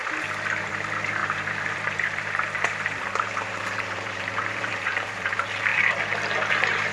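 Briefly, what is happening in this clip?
Chicken pieces frying in hot oil in a pot.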